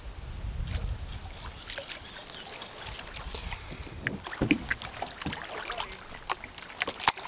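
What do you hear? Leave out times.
Water lapping and splashing around a plastic kayak on the move, with scattered sharp clicks and knocks.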